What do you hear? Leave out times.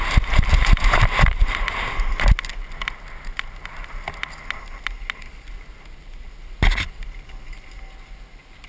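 Mountain bike rattling and knocking over a rough dirt singletrack on a fast downhill run, with wind rumbling on the camera microphone.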